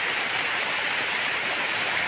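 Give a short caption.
Heavy rain falling steadily on trees, a straw stack and a wet dirt yard, an even hiss.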